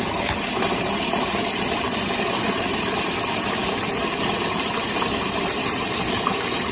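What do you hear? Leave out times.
Brastemp Baby Mondial BLK20 top-loading washing machine filling its tub with water for the rinse cycle: a steady rush of incoming water, with a few brief knocks.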